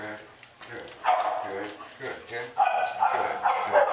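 Dogs barking repeatedly in a narrow hard-walled hallway, several short barks a second.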